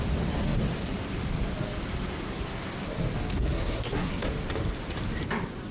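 Small metal parts of a miniature model bicycle being handled and fitted by hand: faint rubbing with a few light clicks about three and four seconds in, over a steady high-pitched tone.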